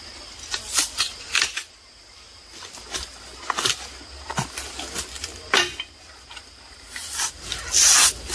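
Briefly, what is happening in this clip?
Bark being stripped from a tree trunk by hand.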